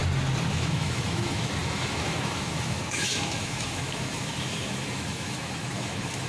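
Rice-flour batter frying in hot oil in a steel karahi, a steady sizzle as the flower-shaped pitha mold is dipped in and the fritter cooks. A low hum fades out about half a second in, and there is one sharp click about three seconds in.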